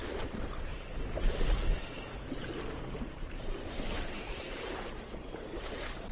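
Wind buffeting the microphone in a low rumble, over the hiss and swish of moving river water, which swells and fades every second or so.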